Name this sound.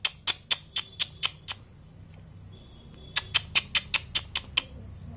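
mouth clicks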